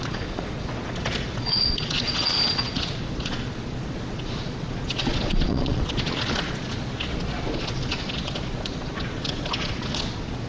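A cat wrestling with a fabric toy on a tile floor: irregular rustling and light scratchy clicks from the toy and claws, in two busier spells. The loudest moment, about one and a half seconds in, is a sharp click with a short high squeak.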